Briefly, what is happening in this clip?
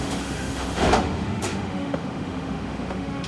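Rear-loader garbage truck.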